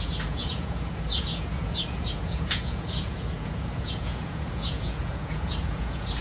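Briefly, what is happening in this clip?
Small songbird chirping.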